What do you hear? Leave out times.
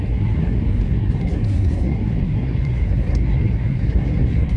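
Cabin noise of a Taiwan High Speed Rail 700T train running at high speed: a steady low rumble with a faint steady high whine over it and scattered faint ticks.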